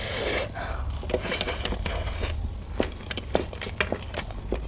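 Fingers mixing rice and curry against a metal plate, a short wet scraping rush at the start, followed by close-miked eating sounds: chewing, lip smacks and small mouth clicks.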